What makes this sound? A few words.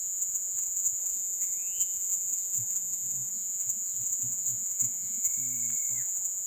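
insects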